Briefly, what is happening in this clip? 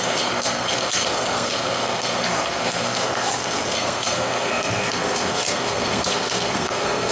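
Juvenile North American porcupine chewing pieces of carrot.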